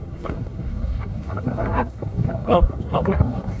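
Wind rumbling on the microphone, with people's voices talking in the background, a word spoken near the end.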